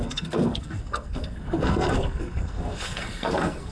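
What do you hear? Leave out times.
Waves knocking against a small boat's hull as it rocks on the swell, giving a run of irregular thumps and splashy knocks.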